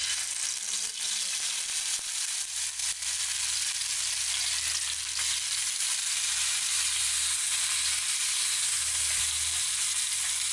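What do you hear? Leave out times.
Hilsa fish steaks frying in hot oil in an iron karahi.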